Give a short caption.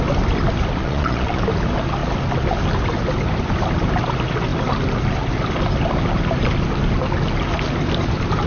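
Water sloshing and splashing against the hull of a slow-moving bass boat, over a steady low rumble.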